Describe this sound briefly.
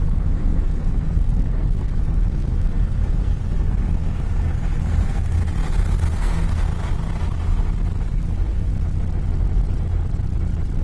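Car engine and road rumble heard from inside the moving vehicle.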